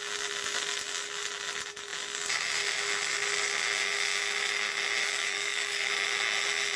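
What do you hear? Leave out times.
Miller 211 MIG welder running beads that join the steel truss to the 14-bolt axle housing: the steady hiss of the welding arc.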